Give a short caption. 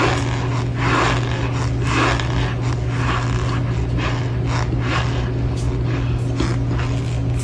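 A white plastic spoon scraping and scooping into a mound of cornstarch.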